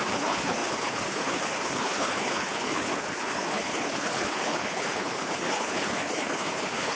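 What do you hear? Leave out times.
Small waterfall on a mountain stream pouring over rock into a plunge pool: a steady, even rush of falling water.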